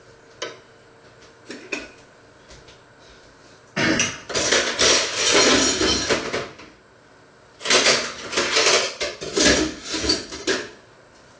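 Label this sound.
dishes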